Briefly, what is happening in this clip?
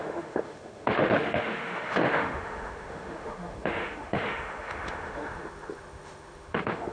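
Sustained gunfire.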